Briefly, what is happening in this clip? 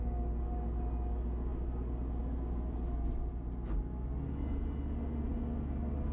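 Kubota tractor's diesel engine running steadily, heard from inside the cab.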